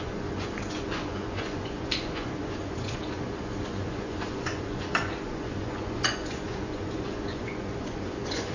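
Metal chopsticks and spoons clicking and clinking against ceramic bowls and plates during a meal, in scattered light taps, the sharpest about one and a half, four and a half and five and a half seconds in, over a steady low hum.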